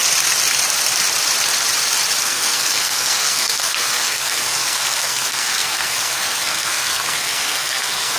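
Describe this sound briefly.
Small waterfall splashing over rocks into a rocky forest stream: a steady hiss of running water.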